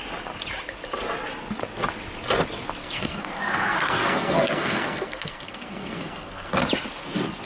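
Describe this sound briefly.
Young elephant stripping bark off a tree trunk.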